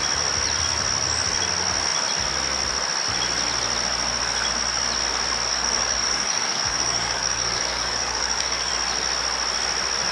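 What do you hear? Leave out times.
Insects droning on one steady high note over the rush of river rapids.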